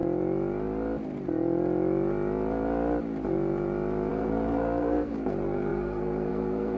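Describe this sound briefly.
2011 Kawasaki Ninja 250R SE parallel-twin engine through a full Graves race exhaust, accelerating hard through the gears.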